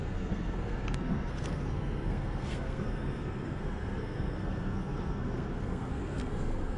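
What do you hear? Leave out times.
Engine and road noise heard from inside a moving bus: a steady low drone.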